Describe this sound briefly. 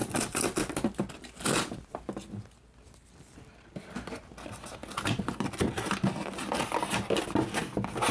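Cardboard shipping box being unpacked by hand: corrugated cardboard scraping, tearing and rustling as the packing insert and an inner product box are pulled out. It comes in two spells.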